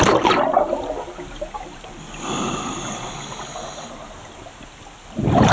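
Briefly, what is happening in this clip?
Scuba diver breathing through a regulator underwater.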